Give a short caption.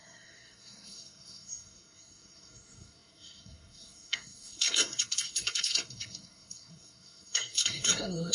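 Metal hand tools clicking and clinking on the diesel engine's injector area, in several bursts of quick metallic clicks with single clicks between.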